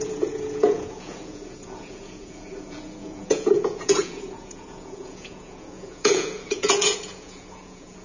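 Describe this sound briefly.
A steel spoon clinking and scraping against a steel oil pot and an iron kadai while cooking oil is ladled into the kadai. The sharp metallic clinks come in several short clusters.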